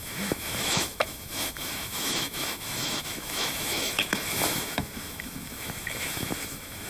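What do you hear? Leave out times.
Squeeze bottle of mustard squirting and sputtering onto burgers, with a few sharp clicks and taps of bottles and a jar being handled.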